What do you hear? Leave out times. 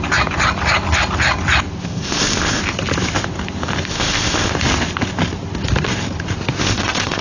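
A metal spoon stirring batter in a ceramic bowl, scraping in a quick, even rhythm.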